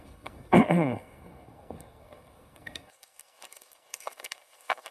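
Caulk gun dispensing construction adhesive in zigzag beads: a short, loud pitched sound falling in pitch about a second in, then a run of light, quick clicks from the gun's trigger and plunger over the last two seconds.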